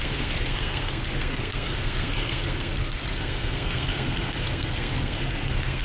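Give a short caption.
KATO N-gauge 500 series Shinkansen model train running along the track: a steady rushing rattle of wheels on rail, with a stream of faint light clicks.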